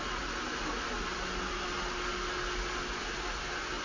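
Hair dryer running steadily: a constant blowing rush with a faint steady hum.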